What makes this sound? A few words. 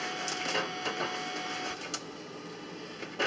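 electrical hum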